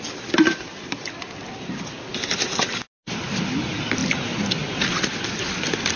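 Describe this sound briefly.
Plastic containers (a cup, a jerrycan and a chick drinker) clicking, knocking and rustling as they are handled and set down on dry grass, with a run of sharp clicks.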